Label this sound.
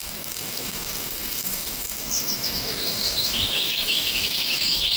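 songbird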